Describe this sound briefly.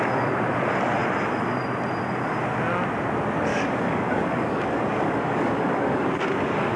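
Steady noise of city street traffic: a continuous wash of engine and tyre sound with no clear single event.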